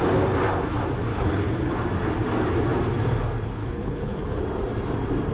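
Several outdoor tornado warning sirens sounding together for a test, a steady overlapping wail over a heavy low rumble.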